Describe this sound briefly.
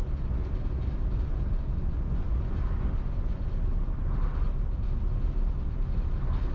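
Steady low rumble of a 2002 MCI D4500 coach conversion under way at road speed: engine drone and road noise heard from inside the bus.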